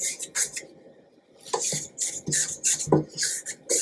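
Spatula scraping thick frosting down the inside of a stainless steel stand-mixer bowl while the mixer is stopped: a run of short scrapes, with a brief pause about a second in.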